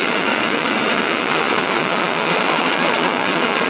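Rhaetian Railway regional train hauled by a Ge 4/4 II electric locomotive running steadily along a straight: an even running noise with no distinct clicks or changes.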